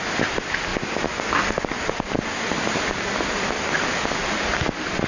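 Steady rushing hiss of a waterfall and river, with irregular sharp clicks and knocks of footsteps on the stony trail, thickest in the first half and again about four and a half seconds in.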